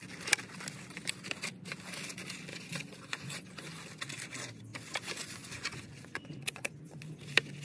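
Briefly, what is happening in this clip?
Thin plastic seedling cell pack crackling and clicking as gloved hands squeeze, flex and tip it to work the seedlings out, in scattered sharp clicks with rustling between.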